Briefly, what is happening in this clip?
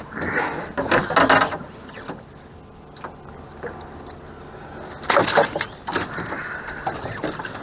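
Handling noises in a small aluminum fishing boat: scattered knocks and clatters against the hull and gear, with rustling, as a freshly caught smallmouth bass is worked out of the landing net by hand.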